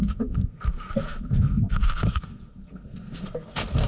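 Irregular knocks, thumps and rustling on a small boat's carpeted deck as a freshly landed flathead is handled and flaps in the landing net, the loudest thump about two seconds in.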